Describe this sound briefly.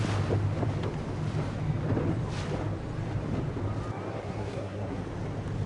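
A small boat's engine runs with a steady low hum while water washes against the hull.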